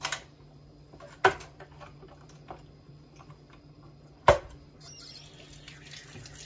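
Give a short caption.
Dishes and utensils clinking in a kitchen sink during hand washing.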